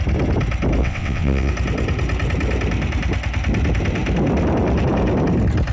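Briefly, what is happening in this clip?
Motorcycle engine of a motorcycle-converted farm tractor running steadily under load while pulling a cultivator through field soil.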